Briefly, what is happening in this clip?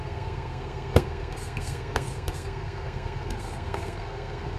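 Boxing gloves punching focus mitts.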